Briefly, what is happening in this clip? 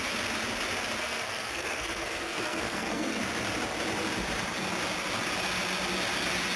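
HO-gauge model train running on layout track: a steady rolling and running noise of the locomotive and coaches on the rails.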